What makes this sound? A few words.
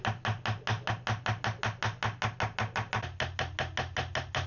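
hammer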